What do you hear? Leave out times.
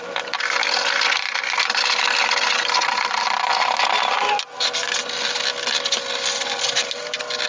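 Scrubbing and rubbing caked grime off the metal housings of an old bench grinder, with a steady hum underneath.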